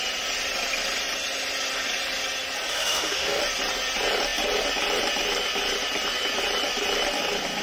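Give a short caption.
Electric hand mixer switching on.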